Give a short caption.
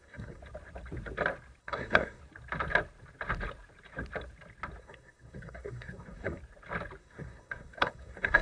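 River water splashing and slapping against a plastic kayak's hull as it runs through choppy riffles, in irregular bursts.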